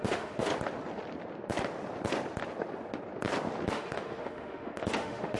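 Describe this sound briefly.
Many fireworks and firecrackers going off at once.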